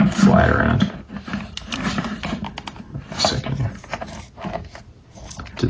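Small hard-plastic clicks and taps, irregular and scattered, as a Micro Machines TIE Fighter is worked onto the plastic arm of a toy playset; it does not go on easily.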